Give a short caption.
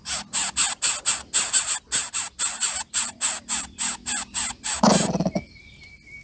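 Greater coucal nestling begging.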